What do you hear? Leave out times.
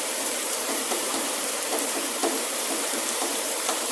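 Heavy rain pouring steadily: a dense hiss of drops splashing on wet ground, with many small ticks of individual drops.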